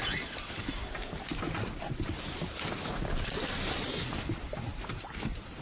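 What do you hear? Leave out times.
Scattered light clicks and knocks of handling.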